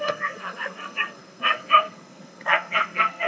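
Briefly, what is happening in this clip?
A dog barking faintly in a string of short, repeated barks.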